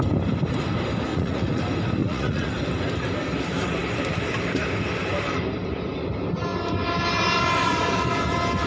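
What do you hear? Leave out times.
Jan Shatabdi Express passenger coach running through a station without stopping, heard from its open doorway: a steady rumble of wheels on rail and rushing air.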